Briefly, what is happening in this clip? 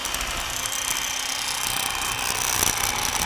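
Electric fillet knife running steadily as it cuts a fillet from a largemouth bass.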